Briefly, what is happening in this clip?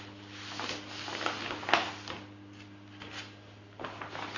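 A cloth rubbing over a vinyl wall sticker and the large plastic sheet rustling and crackling as it is lifted and peeled back, in irregular strokes.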